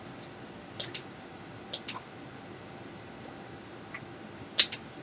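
Computer mouse clicks: three pairs of quick, sharp clicks, the last pair, near the end, the loudest.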